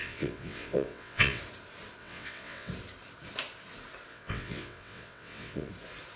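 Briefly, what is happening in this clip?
Wooden rolling pin and hands working a sheet of dough on a floured wooden worktop: a string of irregular knocks and soft thuds as the pin is set down and pushed across the board.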